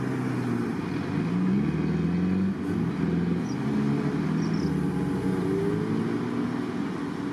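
Off-road 4x4's engine running and revving, its pitch rising and falling as it works through the mud.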